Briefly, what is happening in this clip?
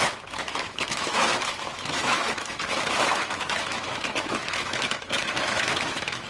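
Wrapping paper being torn and crumpled as a present is unwrapped: a dense, continuous crinkling with sharp rips.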